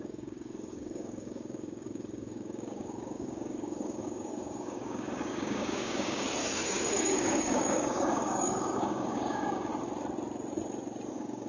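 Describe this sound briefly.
Steady road and engine noise from travelling along a paved road.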